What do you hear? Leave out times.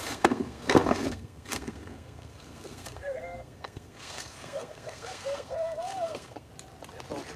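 A gunshot's report fading off through the woods.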